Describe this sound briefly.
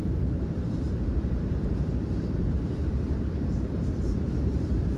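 Steady low rumble of a moving train, heard from inside the passenger carriage.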